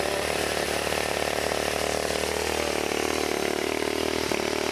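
Monkey bike's high-compression single-cylinder engine running steadily at idle, its pitch sagging slightly about three seconds in.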